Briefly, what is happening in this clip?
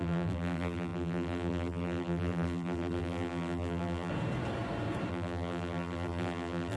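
Steady roar of jet engines and airflow heard inside a jet's cockpit.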